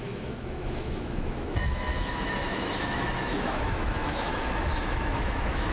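Street traffic: a heavy low rumble of passing vehicles, with a steady whine that comes in about one and a half seconds in.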